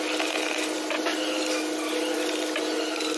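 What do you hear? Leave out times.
Irregular metallic clicks and taps of a socket ratchet and pan bolts as an automatic transmission oil pan is bolted back on, over a steady hum.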